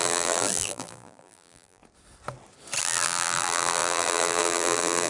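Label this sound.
ice auger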